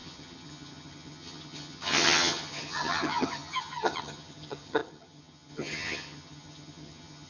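A person giggling softly in a quick run of short laughs, just after a brief rustle, with a couple of light taps as the kittens play among nylon play tunnels.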